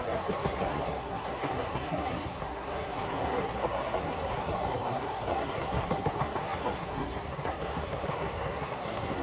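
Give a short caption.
Indian Railways passenger train's horn sounds two blasts of one steady tone.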